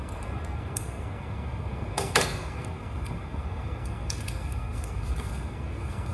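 Two sharp plastic clicks about two seconds in, with a few fainter ticks, as a small black wiring connector at the freezer's control panel is handled. A steady low hum runs underneath.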